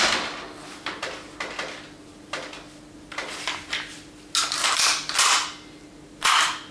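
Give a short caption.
Tokyo Marui H&K USP gas blowback airsoft pistol firing.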